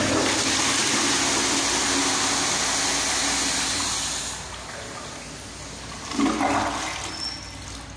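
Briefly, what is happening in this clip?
Commercial flushometer toilet flushing: a click as the valve is tripped.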